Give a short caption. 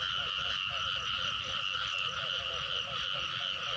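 A dense chorus of frogs calling: many overlapping croaks pulsing rapidly and without a break.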